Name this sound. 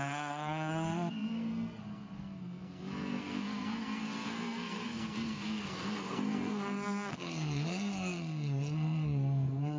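car engine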